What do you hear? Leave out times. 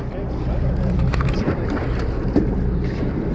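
A boat's engine idling steadily, a low even hum, with faint voices in the background.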